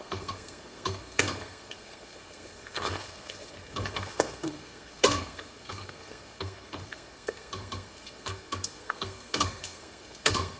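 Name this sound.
immersion blender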